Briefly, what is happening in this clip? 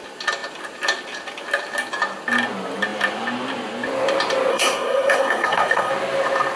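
Light, irregular clinks and taps of small metal parts and hand tools being handled.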